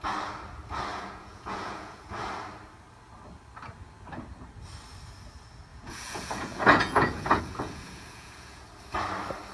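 Steam locomotive Edison No. 1 backing slowly, with several soft exhaust chuffs, then loud metallic clanks as the tender's coupler meets the car. A steam whistle starts right at the end.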